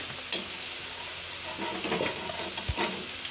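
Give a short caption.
Paneer cubes sizzling steadily in hot oil, with scattered clicks and scrapes of a perforated metal skimmer against the pan as the fried cubes are lifted out.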